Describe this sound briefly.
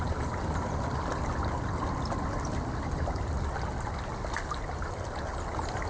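Steady rush of running water, with faint crisp clicks of a beaver's teeth gnawing the bark off a green twig.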